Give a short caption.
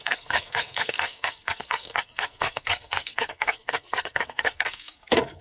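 Flint axe blank being worked at the edge with a small antler tool: two long runs of rapid light ticking and clinking.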